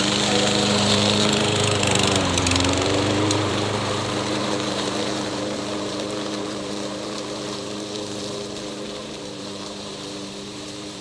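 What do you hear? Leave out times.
Toro Recycler 22-inch push mower running while mulching dry leaves.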